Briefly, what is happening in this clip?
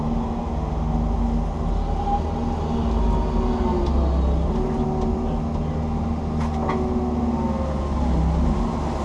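Komatsu PC160 hydraulic excavator's diesel engine running under load, heard from inside the cab, with a hydraulic whine that comes and goes and shifts in pitch as the boom and bucket work.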